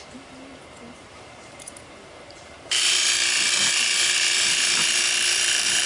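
Electric grooming clippers switched on about two and a half seconds in, then running with a loud, steady buzz.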